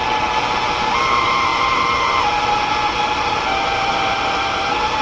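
Tabletop radio playing a steady hiss of static, with faint high whistling tones that hold and then step to a new pitch a few times.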